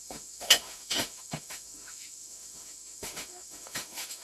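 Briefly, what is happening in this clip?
Scattered clicks, taps and light knocks of chopsticks and spoons against bowls during a meal, irregular and uneven in loudness, over a steady high-pitched drone of insects.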